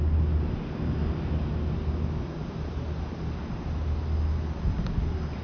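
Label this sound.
ambient noise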